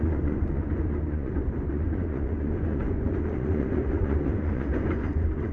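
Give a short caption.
R188 subway train running along the track: a steady rumble of wheels on rails.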